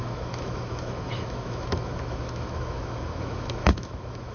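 A steady low hum, with a sharp snap about two seconds in and a louder one near the end: the brittle plastic of an old RV skylight cracking as it is pried loose from its sealant.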